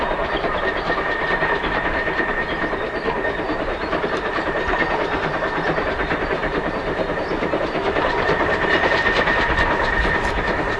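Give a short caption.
GWR 14xx-class steam tank engine hauling an autocoach as it approaches on a curve. Its running sound grows slowly louder, with a steady high-pitched ring over it.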